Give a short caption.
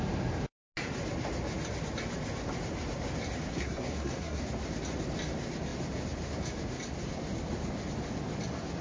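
Potato washing machinery running: a washing elevator and brush washer under water sprays make a steady mechanical rumble mixed with rushing water.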